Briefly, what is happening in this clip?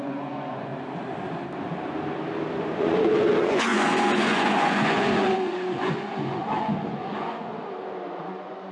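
Ferrari 458 Challenge race cars' V8 engines running at speed while driving away down the straight.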